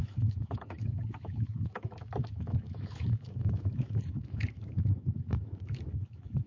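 Steady low wind rumble on the microphone, with scattered sharp knocks and slaps as a fish on a handline is swung into a small wooden outrigger boat and grabbed.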